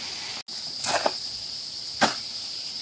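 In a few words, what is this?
insects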